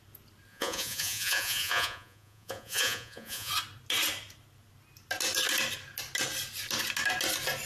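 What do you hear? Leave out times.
A metal spoon scraping and tapping thick blended milk-cream paste out of a mixer-grinder jar into an aluminium kadai. It comes in bursts of quick scrapes and clinks with short pauses between them, over a faint steady hum.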